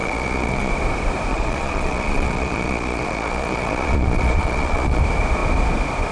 stromboli, ginostra - night ambience
autumn night ambience on stromboli island
Lipari ME, Italy, 20 October 2009